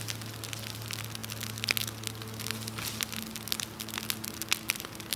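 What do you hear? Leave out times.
Brush-pile fire crackling over a steady low hum.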